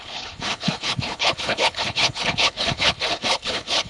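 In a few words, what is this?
hand saw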